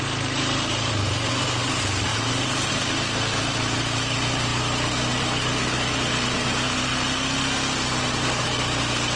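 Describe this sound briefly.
ATV engine running steadily while riding along.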